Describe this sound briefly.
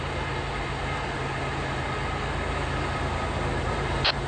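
Diesel locomotives leading a freight train approach, their engines' low, steady drone growing steadily louder as the train nears.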